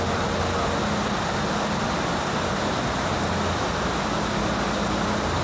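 Steady rushing of a mountain waterfall and stream, an even, unbroken noise.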